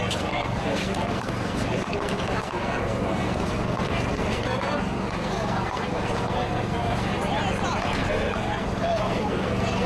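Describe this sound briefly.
Pickleball paddles striking a hard plastic ball during a doubles rally, short sharp pops at irregular intervals, over steady chatter from people nearby and a low hum.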